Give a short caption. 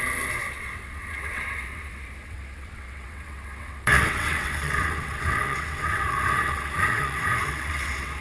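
Snowmobile engine running while riding over snow, with wind on the microphone.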